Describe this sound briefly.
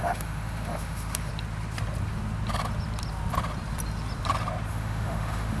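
Hoofbeats of a ridden horse moving on a sand arena: soft, irregular thuds over a steady low hum.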